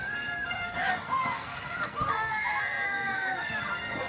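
Several children's voices shouting and calling out over one another on a football pitch, with long drawn-out high-pitched cries, the longest from about two seconds in to near the end.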